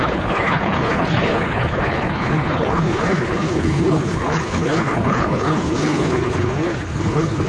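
Jet ski engine running under way, its pitch rising and falling as the throttle changes, over a steady rush of wind and water.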